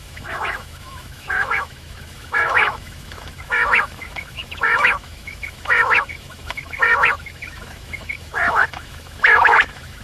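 Common quail calling: a series of short, harsh notes about one a second, each under half a second long. A louder, sharper call comes near the end.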